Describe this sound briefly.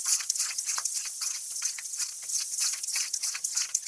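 Water splashing and trickling around a moving stand-up paddleboard as it is paddled: a dense, irregular high crackle that eases off briefly a few times.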